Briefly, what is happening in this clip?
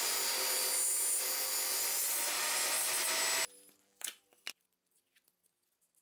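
Table saw running and cutting through a small wooden piece.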